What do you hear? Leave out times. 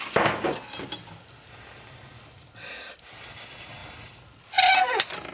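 Kitchen work.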